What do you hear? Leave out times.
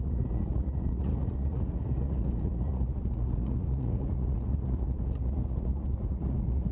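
Steady wind rushing over the microphone of a hang glider in flight.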